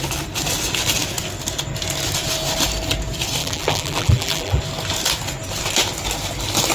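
Thin plastic wrapping crinkling and rustling as hands unwrap a tablet charger, with a couple of soft knocks about four seconds in.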